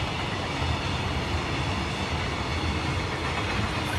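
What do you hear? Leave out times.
JR Freight container train passing at speed behind an electric locomotive.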